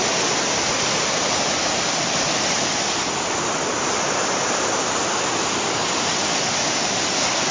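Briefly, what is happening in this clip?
Waterfall cascading over rock ledges: loud, steady rushing of white water.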